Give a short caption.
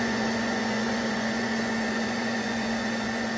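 Hand-held hair dryer running on its cool setting.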